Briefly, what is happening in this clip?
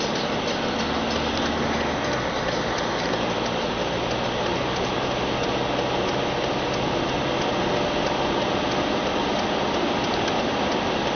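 Steady road noise inside a moving Mercedes-Benz car: engine and tyres on asphalt, heard from the cabin at a constant cruising pace.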